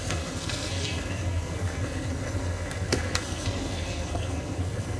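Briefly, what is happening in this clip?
Snap peas deep-frying in olive oil in a small pan.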